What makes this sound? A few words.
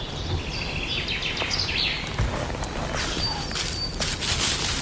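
leaves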